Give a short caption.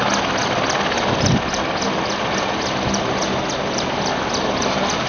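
AgustaWestland AW101 Merlin helicopter running on the ground.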